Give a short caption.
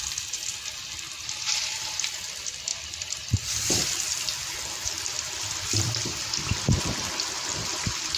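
Peeled bananas frying in hot oil in a wok: a steady crackling sizzle with scattered pops.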